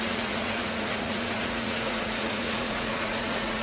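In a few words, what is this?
baler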